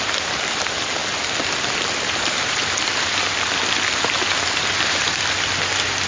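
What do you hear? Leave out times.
Light rain pattering steadily on wet fallen leaves, with scattered small drip ticks.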